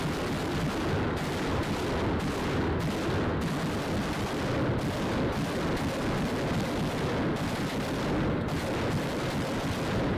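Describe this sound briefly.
Rifle and pistol fire from several shooters on an indoor range.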